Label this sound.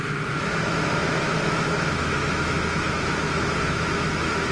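aircraft engine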